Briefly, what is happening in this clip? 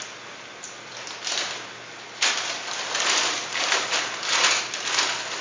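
A foil chip bag of Doritos crinkling and rustling as a hand rummages inside it.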